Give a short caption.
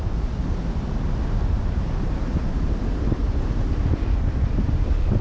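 Wind buffeting the microphone over the rush of open-sea water from a moving boat.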